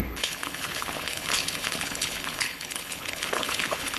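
Eggs frying in coconut oil in a frying pan: a steady sizzle full of small crackling pops, starting about half a second in.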